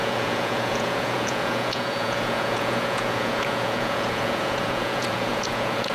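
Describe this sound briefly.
Steady machine hum and hiss of room noise, such as a fan or ventilation, with a few faint clicks of someone chewing a slice of summer sausage.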